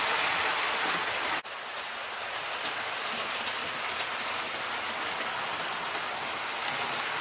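Model railway trains running on the layout's track, a steady whirr and rattle of wheels and motors. The sound drops out for an instant about a second in and carries on a little quieter.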